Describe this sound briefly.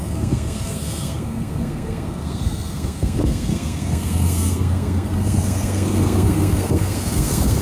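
ScotRail High Speed Train pulling out of the station: the lead Class 43 diesel power car's engine drones loudly as it passes.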